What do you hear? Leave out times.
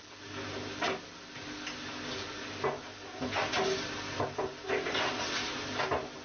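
Front-loading washing machine running with a steady motor hum, as a Nokia 3310 mobile phone tumbles in the turning drum and knocks against it several times at irregular intervals.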